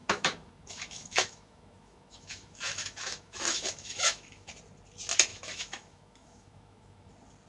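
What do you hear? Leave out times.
Hands handling long latex twisting balloons and pink material: irregular rustling and rubbing clicks in bursts.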